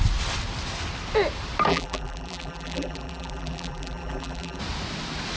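Steady faint background noise with a single sharp knock about one and a half seconds in and a couple of brief, faint pitched sounds around it.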